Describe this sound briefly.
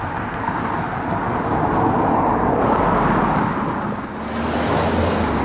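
Volkswagen CrossTouran driving past.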